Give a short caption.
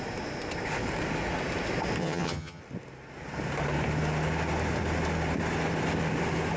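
A vehicle driving, heard from inside: engine hum with road and wind noise.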